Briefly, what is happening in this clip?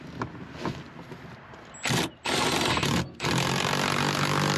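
A cordless power tool spins an 18 mm socket on an extension, running seat-mount nuts down onto their floor studs.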